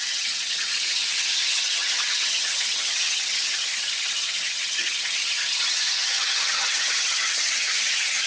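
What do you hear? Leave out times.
Floured rockfish fillets frying in hot oil in a cast-iron skillet.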